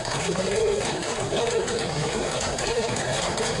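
Kenmore 158.1941 all-metal sewing machine running slowly at a steady hum, sewing a rickrack stretch stitch in which the feed moves the fabric forward and then pulls it back.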